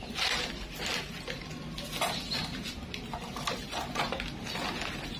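Wood fire crackling in an open hearth, with irregular clicks and light knocks as burning sticks of firewood are pushed and shifted into the flames to build up the heat.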